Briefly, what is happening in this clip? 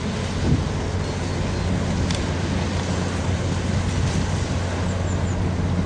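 Steady low drone of a ferry's engine as the boat approaches the landing across open water, over a wash of wind and water noise.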